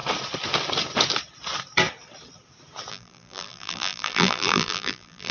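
Long-poled dodos chisel working at the base of oil palm fronds: rustling and tearing of palm leaves, then a few sharp strikes, the loudest about three quarters of the way through.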